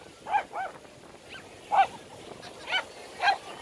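Lhasa Apso barking, about seven short high-pitched barks in irregular bursts, at children playing in the water, over the wash of surf.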